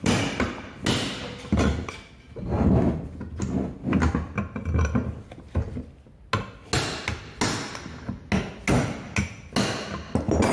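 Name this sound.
hammer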